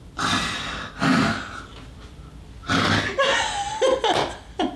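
A woman breathing hard in gasps, then breaking into short bursts of laughter about three seconds in.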